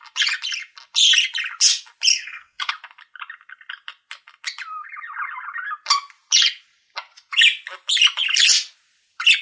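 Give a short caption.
Several budgerigars chattering: rapid chirps, warbles and squawks with hardly a pause, and a few sharp clicks among them.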